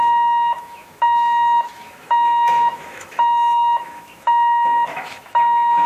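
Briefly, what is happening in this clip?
Road traffic crossing the level crossing: vehicle engines running and passing, with voices.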